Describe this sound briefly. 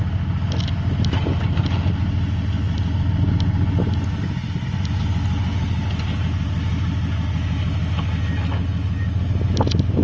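Full-size Ford Bronco's engine running steadily at low speed as it crawls up a rock ledge.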